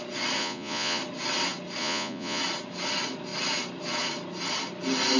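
Ammco brake lathe's cutting bit scraping against a spinning brake drum as the bit is fed into the drum. The rasping swells and fades about twice a second, with a louder scrape near the end.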